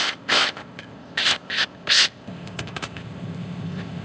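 Hand ratchet on an extension turning a fastener: five short ratcheting strokes, a pair and then three, followed by a few faint clicks, over a steady low hum.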